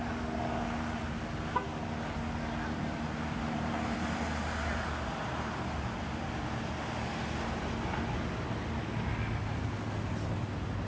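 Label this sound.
car engine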